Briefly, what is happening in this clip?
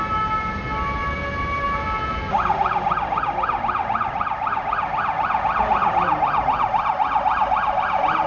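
Fire brigade emergency vehicle sirens. First there is a pattern of held tones that step between pitches.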